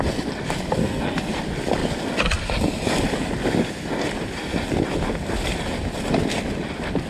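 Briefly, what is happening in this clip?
Enduro dirt bike riding over rough forest terrain: engine noise mixed with wind on the microphone and frequent knocks and thumps from the bike.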